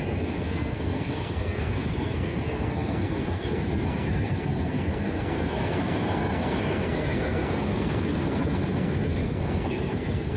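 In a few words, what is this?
freight train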